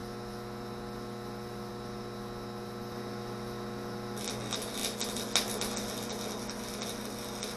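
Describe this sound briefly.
Stick (shielded metal arc) welding on steel plate: the arc crackles and sizzles over a steady mains hum.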